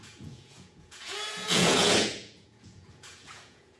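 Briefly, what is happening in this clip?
Collated drywall screw gun running in several short bursts as it drives screws up through drywall into ceiling joists.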